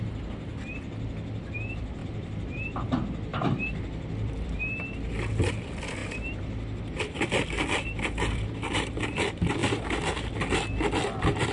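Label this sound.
cattle hooves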